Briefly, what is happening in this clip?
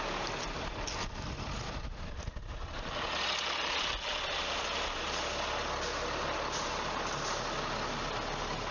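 Caterpillar C7 inline-six diesel engine of a 2007 Ford F750 idling steadily.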